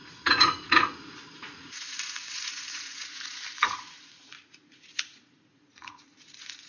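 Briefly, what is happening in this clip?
Sparse clicks of a computer keyboard and mouse.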